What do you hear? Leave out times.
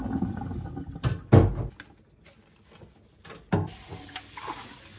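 Kitchen sink tap running while dishes are washed, with frequent clinks and knocks of dishes and utensils.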